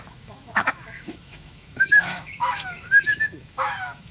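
Flock of white Pekin ducks calling: scattered short quacks and brief higher calls, a few each second with gaps between.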